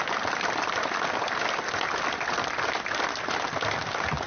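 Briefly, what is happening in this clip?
A large outdoor crowd applauding.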